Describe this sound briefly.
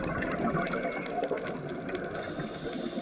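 Underwater recording of a scuba diver's exhaled air bubbling and rushing, in three long surges with quieter stretches between.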